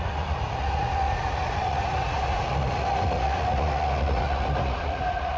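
Electric multiple-unit passenger train passing on the line, its wheels rumbling on the rails, with a steady whine that slowly drops in pitch as it goes by; loudest about midway.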